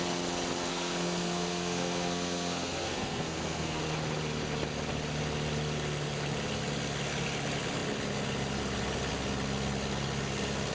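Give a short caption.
Light aircraft's propeller engine heard from inside the cabin, running steadily with a constant rush of air noise.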